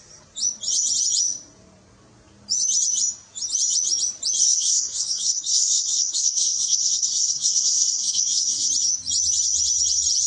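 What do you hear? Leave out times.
New Holland honeyeaters calling.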